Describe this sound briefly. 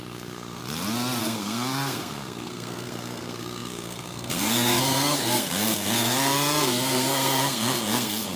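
Gas two-stroke string trimmer cutting grass, its engine note repeatedly dropping and climbing back up as the throttle is let off and squeezed again.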